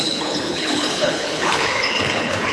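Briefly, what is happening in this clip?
Indoor football match on a sports-hall floor: the ball being kicked and bouncing in short sharp knocks, with players' shouts and calls over it, all echoing in the large hall.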